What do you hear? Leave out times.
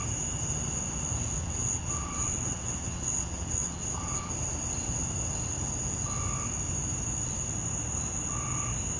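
Dusk chorus of crickets and katydids.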